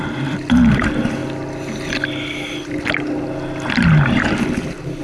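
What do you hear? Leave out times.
Choppy seawater sloshing and splashing around a camera held at the water's surface.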